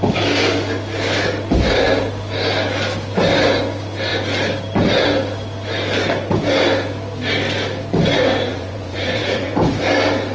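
Split squat hops on a tiled floor: feet in trainers land with a thud about every second and a half, with hard rhythmic breathing between landings. A low steady hum runs underneath.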